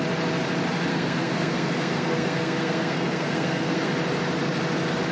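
Large Cummins diesel generator set running steadily at a constant speed, a loud even drone with a steady hum.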